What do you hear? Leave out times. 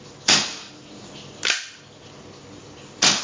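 Sharp clacks from a Tokyo Marui Hi-Capa 5.1 gas blowback airsoft pistol's slide and action being worked by hand.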